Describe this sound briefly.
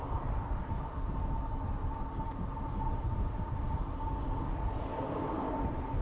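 Wind buffeting the microphone of a camera on a moving bicycle: a loud, steady noise with a faint steady whine above it that fades in and out.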